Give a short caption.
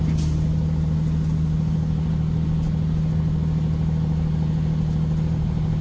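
Motor vehicle engine running steadily as it drives, its pitch slowly shifting.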